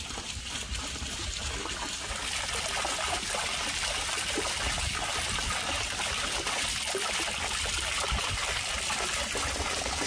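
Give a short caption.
Fountain water running and splashing over granite stone.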